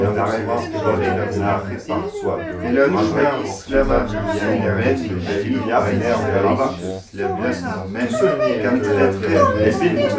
Speech > Conversation / Crowd
Mumbo Jumbo bus 2
A series of me recording multiple takes in a medium sized bedroom to fake a crowd. Clapping/talking and more original applause types, at different positions in the room. Here trying to fake a crowd, with near 10 takes of me saying nonsense noise. It's a little hard and cringe to make different characters but hey I tried. Recorded with a Rode NT5 XY pair (next to the wall) and a Tascam FR-AV2. You will find most of the takes in the pack.
crowd, FR-AV2, indoor, mixed, mumbling, noise, NT5, processed, Rode, solo-crowd, Tascam, XY